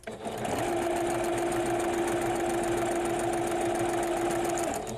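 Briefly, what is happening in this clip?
Singer domestic sewing machine, fitted with a walking foot, running steadily as it straight-stitches through a quilt sandwich.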